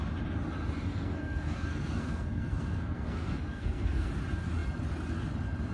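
Double-stack container freight train rolling past at close range: a steady loud rumble of steel wheels on the rails, with a faint steady high squeal running underneath.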